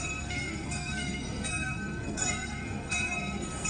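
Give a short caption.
Narrow-gauge steam locomotive pulling in.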